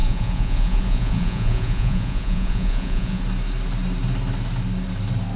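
Drive machinery of a fully automatic car park's lift and car carrier running: a steady electric hum with a low drone and a hiss, and a few clicks near the end as the carrier moves.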